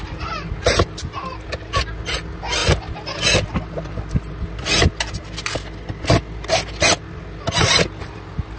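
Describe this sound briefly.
Cordless drill-driver running in short bursts to drive screws into a plastic speaker housing, among sharp clicks and knocks from handling the parts.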